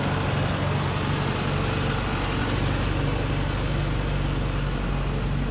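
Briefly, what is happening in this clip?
Diesel engine of a heavily loaded Dongfeng log truck running steadily under load as the truck creeps forward on a dirt track.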